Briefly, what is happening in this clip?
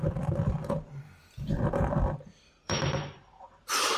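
Mortar and pestle crushing whole coffee beans.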